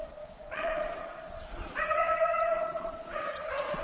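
A rabbit hound baying in long drawn-out bawls, three notes about a second long following one another, typical of a hound running a rabbit's trail.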